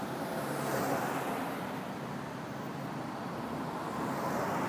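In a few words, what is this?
traffic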